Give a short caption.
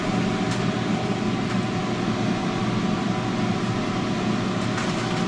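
Steady low machine hum of running food-truck kitchen equipment, with a few faint crinkles of paper towels being torn off a roll and laid on the griddle.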